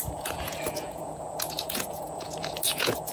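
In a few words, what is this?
slime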